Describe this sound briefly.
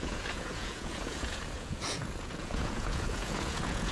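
Commencal Meta SX mountain bike riding down a wet dirt trail: tyres rolling over dirt and roots, with frequent clicks and rattles from the bike and wind rumble on the microphone.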